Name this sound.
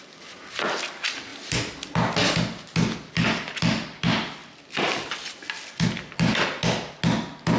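meat hammer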